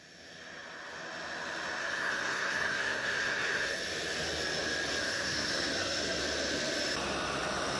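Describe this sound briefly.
The two turboprop engines of a de Havilland Canada DHC-6 Twin Otter running as it taxis past: a steady turbine whine with propeller noise.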